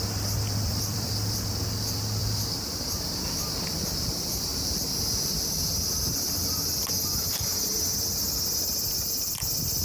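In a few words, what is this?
insects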